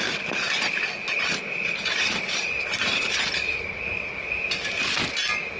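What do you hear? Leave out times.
Irregular crackles, knocks and clinks of wood being added to and stirred in a campfire, over a steady high chirping of night insects.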